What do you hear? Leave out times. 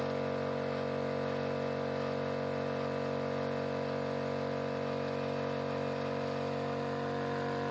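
MultiPro 3/4 HP electric air compressor running steadily under load as it fills its tank, after its motor's thermal protector has been loosened so it no longer cuts out when hot.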